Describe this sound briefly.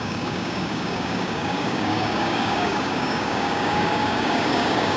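Road traffic passing on a wet road.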